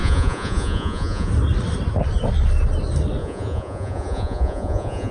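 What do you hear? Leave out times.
Outdoor backyard ambience.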